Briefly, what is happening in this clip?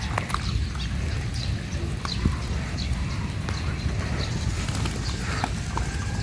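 Dogs eating dry kibble from a hand: scattered small crunches, clicks and licks over a low steady rumble.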